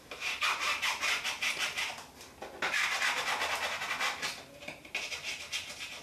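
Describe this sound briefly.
Plastic scraper rubbed in quick repeated strokes over peel-and-stick contact paper on a tiled wall, smoothing the adhesive sheet down onto the tiles.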